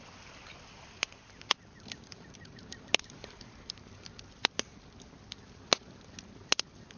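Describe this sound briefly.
Wood campfire crackling, with sharp irregular pops from the burning logs over a steady low background rumble.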